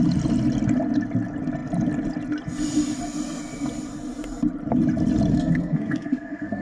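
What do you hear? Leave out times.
Scuba regulator breathing underwater.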